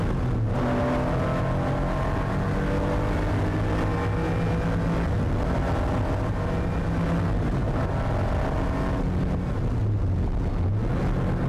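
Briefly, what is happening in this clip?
Air-cooled 3.0-litre flat-six engine of a 1980 Porsche 911 SC race car, heard loud from inside the cabin under hard acceleration. The engine note climbs through the revs, drops briefly at two gear changes and climbs again.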